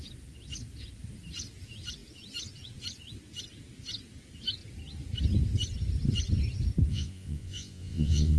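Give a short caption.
Red-whiskered bulbul nestlings begging.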